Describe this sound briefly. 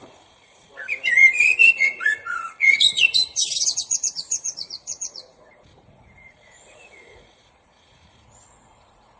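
Common blackbird singing.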